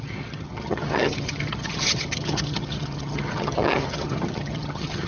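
Small river boat's engine running steadily. A few short louder noises sound over it, about one, one and a half and three and a half seconds in.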